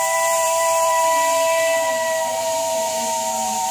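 Steam locomotive chime whistle holding one long chord of several notes over the hiss of escaping steam. The whistle cuts off sharply near the end.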